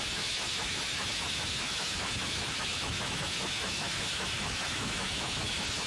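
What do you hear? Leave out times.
Steam-hauled passenger train running along the line, heard from an open carriage window: a loud, steady rushing hiss of air and steam over the train's running noise.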